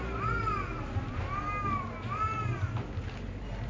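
An animal's short, high calls, about four of them, each rising and then falling in pitch, meow-like.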